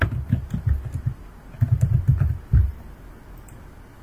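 Typing on a computer keyboard: two short runs of keystrokes, one at the start and another about two seconds in, each key giving a click with a dull thud.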